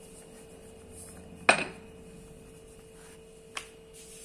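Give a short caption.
Wooden rolling pin rolling out roti dough on a stone countertop with a faint rubbing sound.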